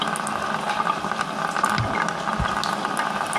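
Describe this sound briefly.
Thin stream of water running from a mixer tap into the sink basin, heard close from inside the sink. Scattered small splashes and drips break in as a cat's paw dabs into the stream.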